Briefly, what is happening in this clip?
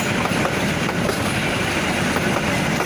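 Passenger train coaches rolling past close by, a loud, steady rush of wheels on rail.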